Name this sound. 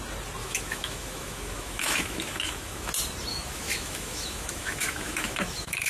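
pouring liquid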